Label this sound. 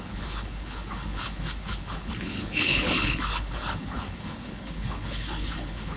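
paintbrush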